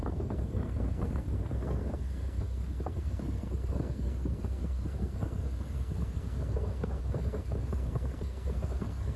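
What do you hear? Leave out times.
Loud, gusting wind buffeting the microphone on the open deck of a passenger ferry, over a steady low rumble from the ferry's engine.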